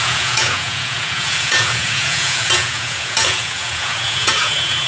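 Chopped spring onions and potatoes sizzling in a metal kadhai while a spatula stirs them, knocking against the pan about five times at uneven intervals.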